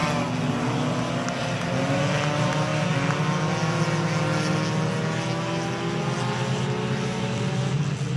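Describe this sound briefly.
Several stock cars racing on a dirt oval, their engines running hard at high revs.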